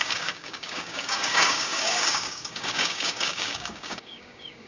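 Food sizzling in hot oil in an iron wok over a wood fire, a steady hiss with the fire crackling through it. It cuts off abruptly about four seconds in, and two short, high, falling bird chirps follow.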